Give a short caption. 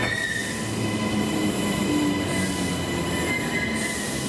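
Queensland Rail New Generation Rollingstock electric train moving along a station platform: a rolling rumble under steady high-pitched whines from the train.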